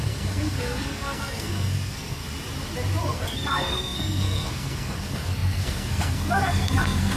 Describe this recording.
Ambiente sonoro del paradero de buses en el barrio San jorge.